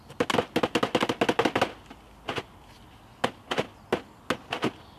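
Hard objects being struck together by hand: a fast run of sharp clacks starting under half a second in, then single knocks spaced about half a second apart.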